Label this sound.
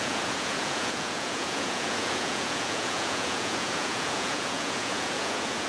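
waterfall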